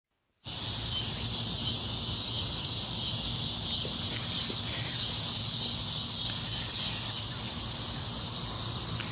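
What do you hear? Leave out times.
Insects chirring in a steady, high-pitched chorus with a regular pulsing rhythm.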